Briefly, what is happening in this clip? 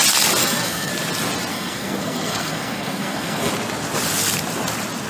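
Choppy sea water washing against the shore, with wind buffeting the microphone.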